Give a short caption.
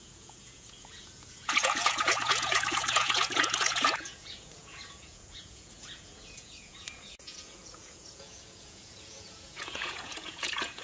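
Cooking oil poured from a plastic jerry can into a large iron kadai, splashing and gurgling.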